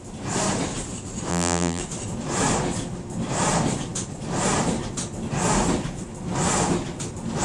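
Semi-automatic die cutting and creasing machine running in a steady cycle, about one stroke a second, each stroke a rush of noise with sharp clicks.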